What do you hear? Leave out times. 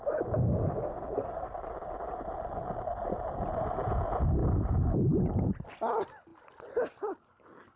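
Pool water splashing.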